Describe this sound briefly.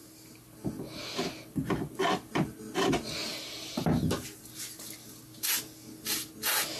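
Small pine wood pieces and a chisel being handled on an MDF disc: scattered knocks and taps with light rubbing between them.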